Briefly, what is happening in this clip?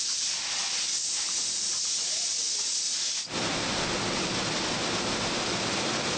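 Steady, loud hissing noise, changing abruptly a few times.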